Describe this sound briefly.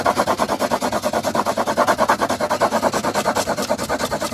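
A fat graphite stick scribbling rapidly back and forth over thin paper in quick, even rasping strokes.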